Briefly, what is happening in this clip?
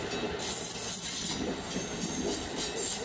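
Amtrak Acela high-speed trainset passing close by at speed.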